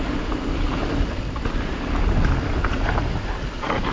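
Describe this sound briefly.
Wind rushing over an action camera's microphone as a Yeti SB140 full-suspension mountain bike descends a dirt trail, with a heavy low rumble throughout. Frequent sharp knocks and rattles from the bike and tyres hitting roots and rocks stand out over it.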